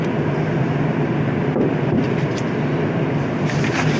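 Steady low hum of a quiet room through a podium microphone, with two short thumps about half a second apart a little under two seconds in.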